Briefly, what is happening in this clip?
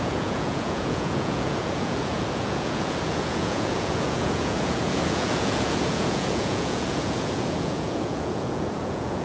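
Ocean surf breaking offshore and washing up a flat sandy beach: a steady rushing.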